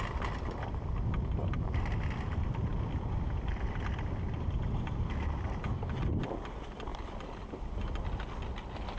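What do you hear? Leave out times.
Skis sliding uphill over packed snow while the rider is pulled by a platter ski tow: a steady low rumbling hiss with scattered light clicks.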